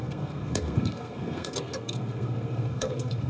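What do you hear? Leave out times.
Sharp metal-on-metal clinks, about a dozen at irregular intervals, as a steel bar is knocked and levered against a Fiat 480 tractor's brake drum and axle hub.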